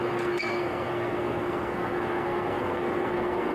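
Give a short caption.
Embraer E190's twin GE CF34-10E turbofan engines on final approach.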